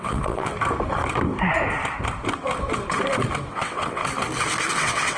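Rapid run of mechanical clicks, joined about one and a half seconds in by a steady whir, like a small electric motor driving a gearbox.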